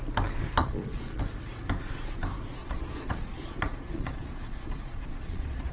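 A handheld eraser wiping marker writing off a whiteboard in repeated rubbing strokes, about two a second.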